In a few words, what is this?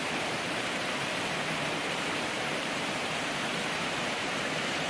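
stream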